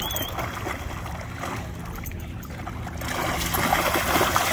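Water splashing and sloshing as a large dog, an American Akita, plays in it, growing louder about three seconds in.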